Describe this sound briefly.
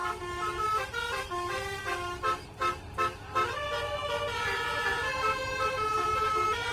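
Tour bus's multi-tone telolet air horn playing a tune, note after note, over the steady low rumble of the bus engine and road.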